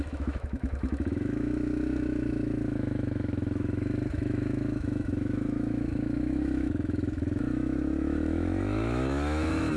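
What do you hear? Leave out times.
Dirt bike engine running at low revs.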